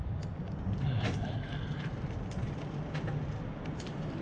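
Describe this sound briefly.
Wind rushing over the microphone of a moving head-mounted action camera, with rumble from riding over pavement.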